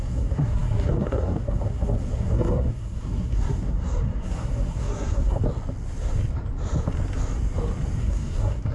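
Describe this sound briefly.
Yeti SB150 mountain bike riding fast down a rough dirt singletrack: wind buffeting the camera's microphone over a continuous rattle and clatter of the bike and tyres hitting bumps.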